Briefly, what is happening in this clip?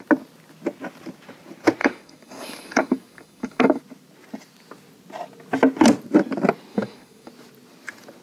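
Small metal spanner working a terminal bolt on a plastic battery case lid: irregular metal clicks and scrapes.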